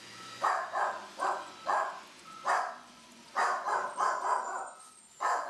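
A dog barking repeatedly, about ten barks in irregular runs, worked up by a garbage truck outside.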